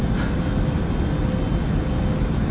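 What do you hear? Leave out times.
A steady low rumble with a faint steady hum, broken by a few short sharp knocks or clicks.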